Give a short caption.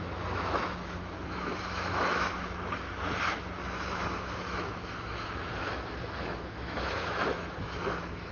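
Motorboat engine running steadily under way.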